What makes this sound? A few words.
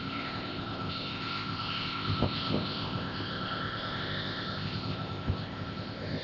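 helicopter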